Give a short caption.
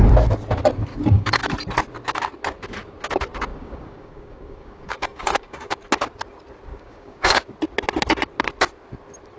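Scattered sharp metallic clinks and taps of hand tools and small parts against a Honda CG125's aluminium crankcase and clutch assembly during hand reassembly.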